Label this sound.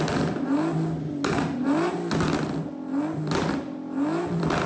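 car exhaust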